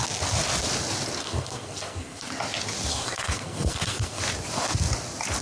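A pencil drawing on paper on a clipboard: faint, irregular scratching strokes with a few light taps.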